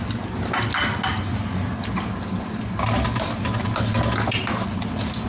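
A metal spoon stirring bitter melon in a frying pan, scraping and clinking against the pan. There are a few sharp clinks about half a second in, and a busier run of clinks and scrapes in the second half.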